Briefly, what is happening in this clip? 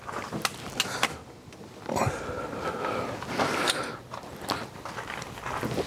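Red Hi-Lift farm jack being pumped in slow, steady strokes under load as it lifts a vehicle by its wheel. The steel climbing pins and handle mechanism clack and click repeatedly, with occasional metallic squeaks.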